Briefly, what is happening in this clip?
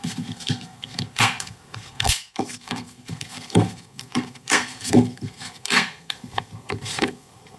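Plastic clips of a Nissan 370Z power-window switch snapping and clicking as the switch is pushed back into its housing.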